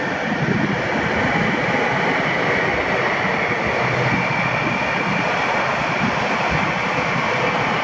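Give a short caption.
Stadler FLIRT electric multiple unit (Koleje Mazowieckie ER160, two sets coupled) pulling out and rolling past close by. Its rolling noise grows steadily louder, with a steady high electric whine.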